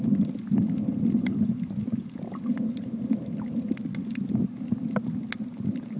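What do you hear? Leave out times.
Water heard through a submerged camera: a muffled low rumble with scattered sharp clicks and crackles, and a few louder knocks.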